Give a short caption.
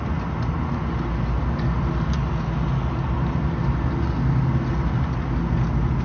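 Steady low hum of a car, heard from inside its cabin.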